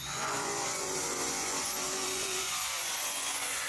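Electric angle grinder with a sanding disc spinning up and running against pool plaster, a high steady whine over a grinding rasp; a second rising whine joins about two and a half seconds in.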